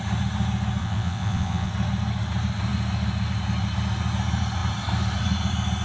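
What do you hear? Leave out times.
Turbocharged Chevrolet LT1 V8 idling steadily, a continuous low engine drone with a fine rapid pulse.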